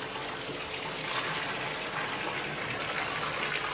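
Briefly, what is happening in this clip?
Bathtub tap running, water rushing steadily into the tub, with a faint steady tone under the rush.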